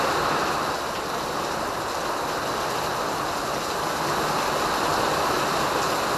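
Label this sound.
rain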